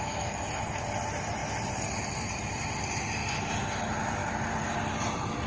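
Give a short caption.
Tractor-powered paddy/multi-crop thresher running steadily while threshing: the tractor's diesel engine drones under load beneath the steady rush of the thresher drum and blower throwing straw out through the chute.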